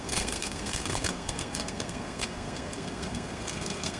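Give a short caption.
Steel stock being handled at a horizontal cutoff bandsaw: scattered sharp clinks and knocks of metal pieces being moved and set in place, at irregular intervals, with the saw not running.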